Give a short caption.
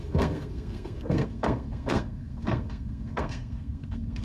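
Footsteps on old wooden attic stairs and floorboards.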